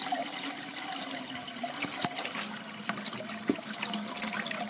The sound of the well on St Stephans day 2021. Water flows from the basin and is channeled into a stream. In the past a chapel was built over the well which is a spring located below giants hill.
England, United Kingdom, December 2021